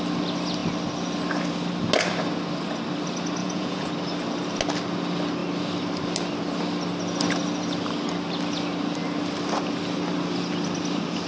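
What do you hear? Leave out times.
Baseball popping into a catcher's mitt.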